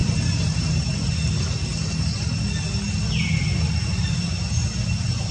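Steady low rumble with a constant thin high whine, and two short chirps falling in pitch, one about halfway through and one near the end.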